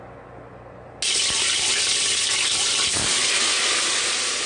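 Cut potatoes going into hot oil for deep frying: a sudden loud sizzle starts about a second in, then a steady hiss of bubbling oil.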